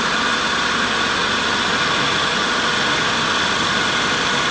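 Wood lathe running steadily while a lathe knife, a traditional Russian chisel, cuts the spinning wooden spindle blank.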